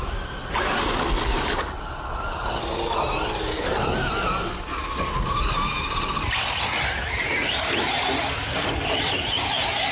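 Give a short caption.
Small electric RC cars running, with a high whine that rises and falls as they speed up and slow down.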